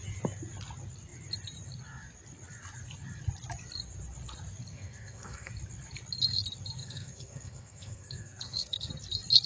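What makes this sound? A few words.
bell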